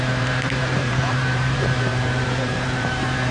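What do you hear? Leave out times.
Steady mechanical drone of a distant engine, holding one pitch throughout, with a couple of faint clicks.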